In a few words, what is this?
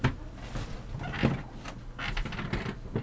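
handling noise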